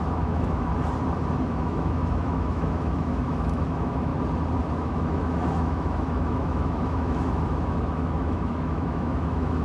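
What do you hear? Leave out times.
Mazda Miata's four-cylinder engine running steadily at cruising speed, with road and wind noise coming into the open-top cabin.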